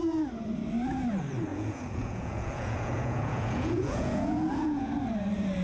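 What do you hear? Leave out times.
Racing quadcopter's motors whining as it flies, heard from the camera on board.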